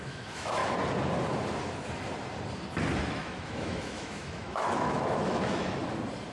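Ten-pin bowling: a bowling ball thuds onto the wooden lane on release about two and a half seconds in, and about two seconds later pins crash and clatter, ringing on. Another clatter of pins starts about half a second in.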